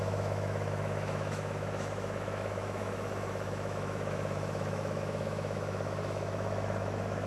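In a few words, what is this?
tractor engine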